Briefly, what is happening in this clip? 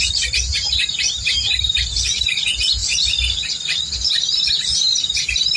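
Small songbirds chirping and calling.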